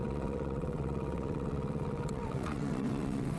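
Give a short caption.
A vehicle engine running steadily while on the move.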